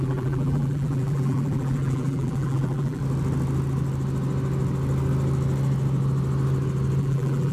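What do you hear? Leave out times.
Helicopter in flight heard from inside the cabin.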